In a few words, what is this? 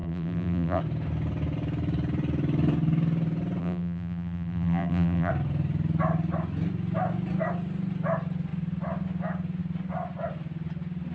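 dog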